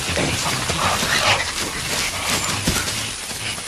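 A group of mountain gorillas among dense plants: rustling and the odd sharp snap of stems, with short animal calls scattered through.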